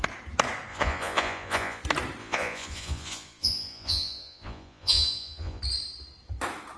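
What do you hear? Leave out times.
Table tennis ball being hit back and forth, a quick run of sharp clicks off the bats and table with low thuds from the players' footwork on the wooden floor.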